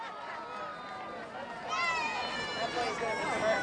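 Sideline voices of spectators and players calling out at an outdoor football game. About halfway through, one voice rises into a long shout whose pitch slowly falls.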